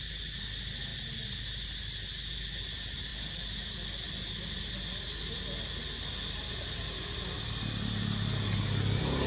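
Steady, high-pitched insect chorus over a low background rumble. Near the end a louder low hum comes in.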